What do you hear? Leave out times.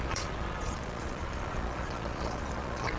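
A person chewing and biting mouthfuls of food close to the microphone, with many short sharp clicks.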